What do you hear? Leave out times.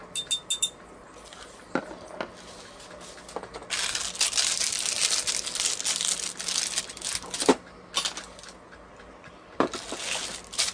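Plastic packaging and bubble wrap crinkling in several long stretches as tool parts are unwrapped from a cardboard box, with scattered sharp knocks and clicks of parts being handled and set down.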